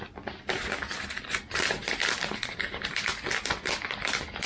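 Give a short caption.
Glossy printed paper sheets being handled, folded and crumpled by hand.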